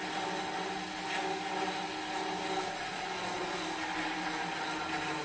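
Wood lathe running at speed with a wooden blank spinning between centres, a steady noise made of several tones. The noise comes from a failed spindle bearing.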